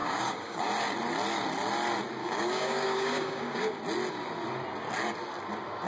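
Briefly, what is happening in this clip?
Grave Digger monster truck's supercharged V8 engine revving hard in repeated rising and falling bursts as the truck wheelies and jumps.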